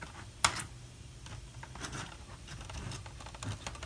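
Plastic case of an old Dell Inspiron laptop being pried and flexed apart by hand: two loud sharp cracks a little over half a second in, then a run of smaller plastic clicks and snaps.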